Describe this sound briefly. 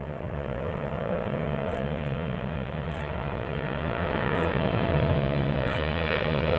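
Boeing 777 twin-jet airliners on final approach. The first passes low overhead with a steady roar and a falling whine.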